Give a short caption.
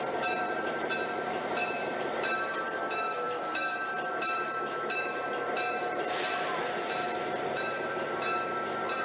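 EMD SW8 switcher locomotive rolling past slowly with its train of coaches.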